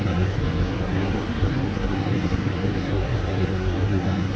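Steady whir of a kitchen fan running, with a low hum under it.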